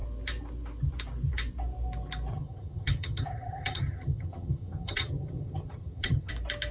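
Scattered light clicks and taps at an irregular pace over a steady low hum.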